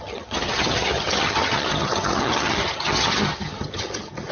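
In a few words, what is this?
plastic bag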